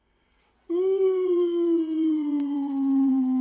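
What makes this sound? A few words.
howl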